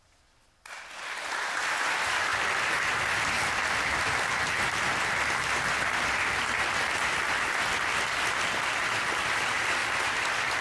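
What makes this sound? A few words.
audience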